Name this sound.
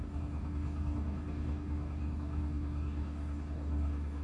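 diesel engine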